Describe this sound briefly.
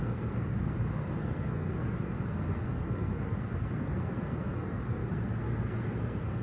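Steady low rumble of a cargo ship's engine and machinery, with a faint even hiss above it.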